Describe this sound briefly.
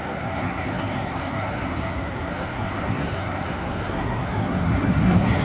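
Airbus A320 jet airliner landing: a steady rush of jet engine noise as it touches down and rolls out on the runway.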